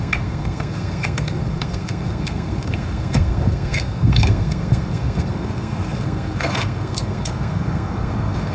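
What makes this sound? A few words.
hoof trimming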